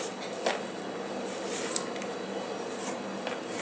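Hands gathering chopped spinach off a wooden cutting board into a plastic tub: soft rustling with a few light taps, over a faint steady hum.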